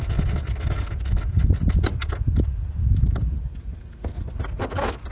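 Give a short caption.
Wind rumbling on the microphone, with scrapes and sharp clicks of metal as a solar panel is fitted and clamped onto the rails of a corrugated metal roof.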